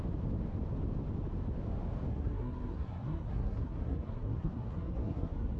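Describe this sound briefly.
Steady wind noise buffeting the microphone of a camera on a moving vehicle, a deep, even rush with the road noise of driving mixed in beneath it.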